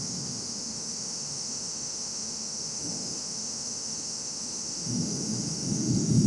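Thunder rumbling low, swelling and building up from about four and a half seconds in, over a steady high hiss.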